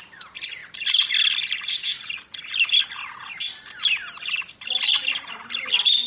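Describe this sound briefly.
Many small birds chirping and tweeting at once, a dense chorus of short calls.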